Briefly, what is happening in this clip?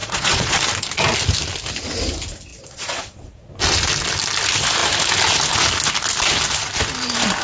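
Clear plastic bag crinkling and rustling as a plastic model kit sprue is handled in it and pulled out.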